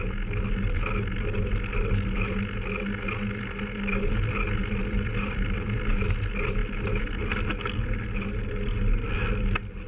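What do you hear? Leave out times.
Steady wind and road noise on a bicycle-mounted action camera while riding.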